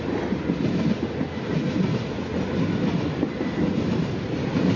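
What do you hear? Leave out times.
Freight train of open-top hopper cars rolling past, the steel wheels clacking over the rail joints.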